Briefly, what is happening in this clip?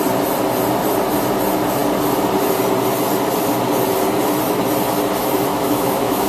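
Airbrush and its compressor running, a steady hum with a hiss of spraying black primer onto a plastic scale-model car body.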